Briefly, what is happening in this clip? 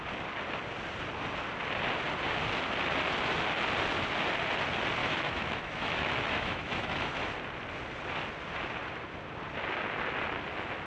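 Motorcycle riding a rutted dirt forest track, heard mostly as rushing wind on the onboard camera's microphone.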